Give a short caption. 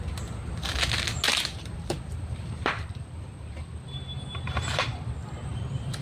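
Machete blows chopping and cracking a peeled wooden pole as it is split into strips: several sharp, separate strikes.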